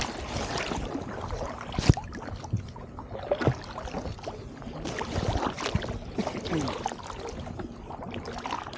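Kayak paddle strokes splashing through icy seawater with floating brash ice, in an irregular run of splashes and small knocks. There is one sharp knock near two seconds in.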